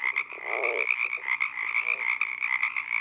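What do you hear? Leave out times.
Male California red-legged frog giving its advertisement call to attract a female: several short runs of low, stuttering pulses.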